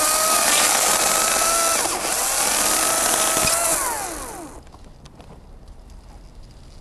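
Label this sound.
chainsaw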